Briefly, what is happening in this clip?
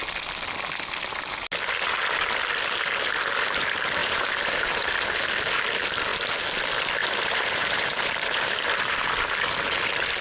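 Whole fish and banana blossom frying in hot oil in a pan over a wood fire: a steady crackling sizzle with an occasional sharp click.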